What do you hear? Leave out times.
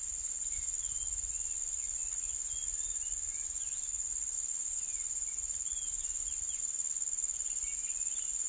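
Steady high-pitched chorus of insects.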